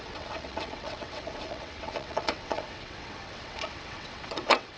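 Light metallic clicks and ticks of a spark plug being fitted and screwed back into a lawn mower engine's cylinder head by hand, with one sharper click near the end.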